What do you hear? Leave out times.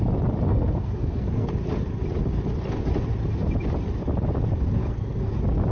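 A Honda scooter's engine running as it rides slowly along a dirt road, mixed with wind rushing over the microphone; a loud, steady low rumble throughout.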